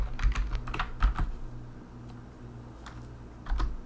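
Typing on a computer keyboard: a quick run of keystrokes in the first second and a half, a pause, then a few more keystrokes near the end.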